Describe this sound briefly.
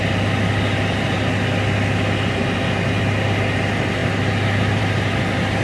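An engine idling with a steady, deep, even hum.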